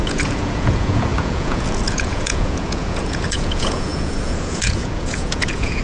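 Sharp clicks from a spinning rod and reel being handled, three of them a second or so apart, the last and loudest about five seconds in with a dull knock, over a steady low background noise.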